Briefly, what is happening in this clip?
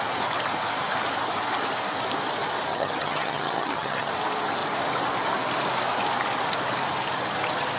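A dense school of dying bunker (Atlantic menhaden) crowded at the water's surface, flipping and splashing in a steady patter like rain. The fish are starving for oxygen.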